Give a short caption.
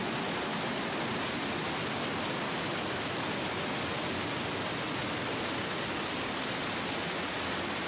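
Rushing water: a steady, unbroken noise.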